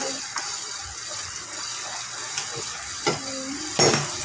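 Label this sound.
ladle stirring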